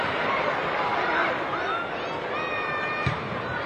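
Football match ambience from pitch level: a steady wash of background stadium noise with a distant voice calling out in the middle, and a single dull thud a little after three seconds.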